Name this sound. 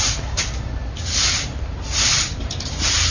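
swishing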